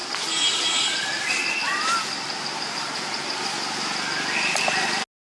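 Outdoor ambience among trees: a steady high-pitched drone with a few short chirping calls, some rising and falling in pitch. The sound cuts off abruptly near the end.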